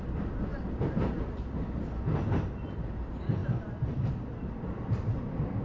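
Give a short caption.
Sotetsu commuter train heard from inside the passenger car while under way: steady wheel-on-rail running noise as the train speeds up, with irregular sharp clacks over rail joints.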